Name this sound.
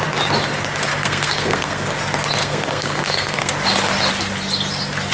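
bird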